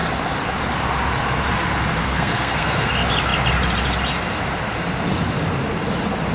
Les Vans, France - Birds, pneumatic-drill, cars and plane
France métropolitaine, European Union, 4 April